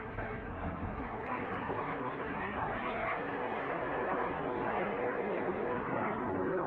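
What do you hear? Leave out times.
Aermacchi MB-339 jet trainers of the Frecce Tricolori, single-engine turbojets, passing low overhead in formation. Their jet noise is a continuous rushing roar.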